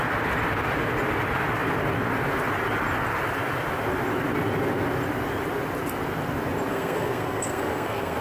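Steady outdoor background rumble and hiss, with two faint, short, high bird chirps, one at the start and one about three-quarters of the way through.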